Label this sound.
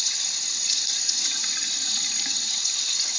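water faucet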